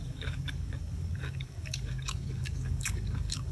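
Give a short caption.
Close, wet chewing of a raw calamondin eaten whole with its peel: irregular mouth clicks and small crunches.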